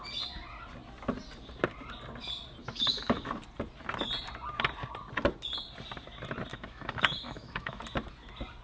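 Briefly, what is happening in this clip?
Clicks and knocks of a scooter's plastic wiring connectors being handled, wiggled and pulled apart.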